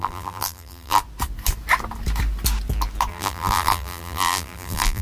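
Plastic packing tape being picked at and peeled off a cardboard parcel: irregular sharp crackles and clicks, with a short tearing sound about four and a half seconds in.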